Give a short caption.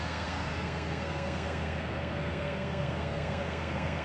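Airbus A321neo's Pratt & Whitney PW1100G geared turbofan engines running at taxi power: a steady jet rumble and hum.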